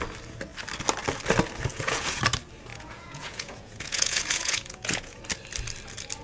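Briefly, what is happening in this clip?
Foil trading-card pack wrappers crinkling and rustling as they are handled, with short sharp crackles and snaps of cardboard as the hobby box is opened.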